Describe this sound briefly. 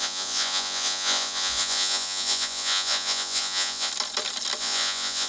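Steady rain on a window pane: a dense stream of small drop ticks over an even hiss.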